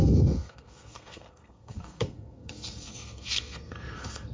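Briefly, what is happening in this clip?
Small craft scissors snipping through a sheet of patterned scrapbook paper in a run of short cuts, with the paper rustling and sliding on the cutting mat.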